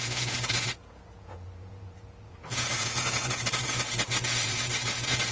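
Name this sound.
welder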